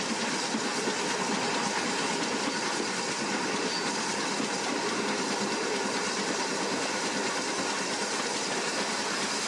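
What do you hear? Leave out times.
GWR 4575-class 'Small Prairie' 2-6-2T steam tank locomotive running, heard from its cab: a loud, steady mix of steam hiss, engine and wheel-on-rail clatter.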